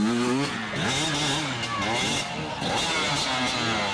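Dirt bike engines revving up and down repeatedly as riders work over a race obstacle section, the pitch rising and falling about once a second.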